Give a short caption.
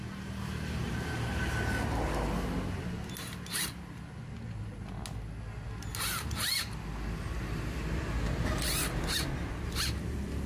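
Corded electric screwdriver whirring in runs as it drives the clutch spring bolts of a motorcycle engine, with sharp clicks now and then from its slip clutch as each bolt reaches the set tightness.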